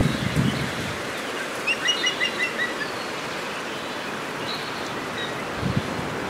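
Osprey calling: a quick series of about six short whistled chirps about two seconds in, typical of a fledgling begging for food, then a fainter call near five seconds. Steady outdoor background hiss underneath.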